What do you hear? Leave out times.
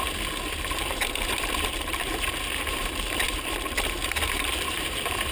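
Mountain bike riding over a rough dirt and rock track: steady tyre noise with the bike rattling and knocking over the bumps, and a low wind rumble on the microphone.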